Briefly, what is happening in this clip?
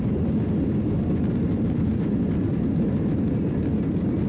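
Airliner jet engines running with the rumble of the wheels on the runway, heard from inside the cabin during the takeoff roll. The noise is a loud, steady, deep rumble.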